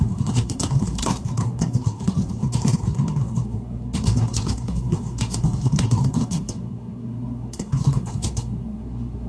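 Typing on a computer keyboard: runs of rapid keystrokes broken by short pauses, with the typing stopping about a second before the end.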